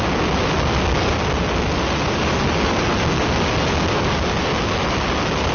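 Ares I five-segment solid rocket motor in a horizontal static test firing, mid-burn: a steady, dense rumbling noise with no change in level.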